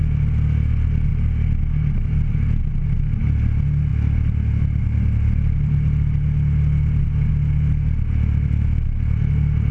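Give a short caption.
Motorcycle engine running at a steady cruise while the bike rides along, with an even, unchanging drone.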